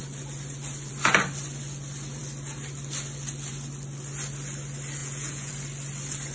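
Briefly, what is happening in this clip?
A steady low hum.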